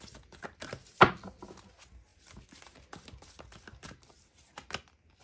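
A tarot deck being shuffled by hand: a run of irregular, soft card clicks and slaps, the loudest about a second in.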